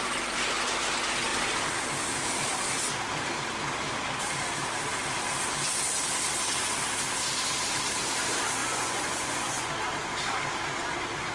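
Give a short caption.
Diesel railcar running along the line, heard from inside a carriage with open windows: a steady engine drone over rushing wheel and wind noise.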